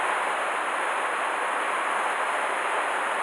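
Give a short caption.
Mountain stream rushing over rocks, a steady, even rush of water.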